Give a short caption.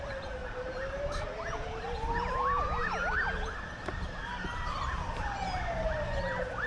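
Emergency vehicle siren in a slow wail.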